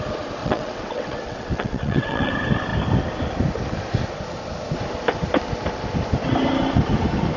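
Motorcycle at road speed on a bumpy paved road: the Suzuki V-Strom 650's V-twin engine and wind on the helmet microphone make a low, uneven rumble.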